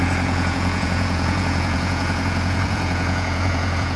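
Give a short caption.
Engine of a 1960s loader-backhoe tractor running steadily with a low hum, slowly fading as the machine drives away.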